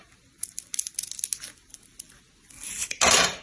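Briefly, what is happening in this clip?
Metal scissors snipping through green beaded foam clay.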